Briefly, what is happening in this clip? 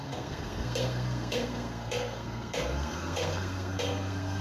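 Wheel loader's diesel engine running under load as it moves sand, the hum rising and falling with throttle changes.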